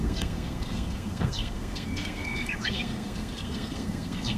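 Small birds chirping, many short high calls repeating throughout, over a low steady outdoor rumble.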